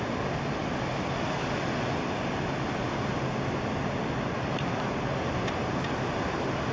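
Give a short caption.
Steady wind noise on the microphone over wash from the harbour water, with a low, even engine hum from the passing ships underneath.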